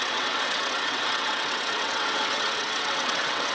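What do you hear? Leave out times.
Oxy-fuel gas torch flame hissing steadily.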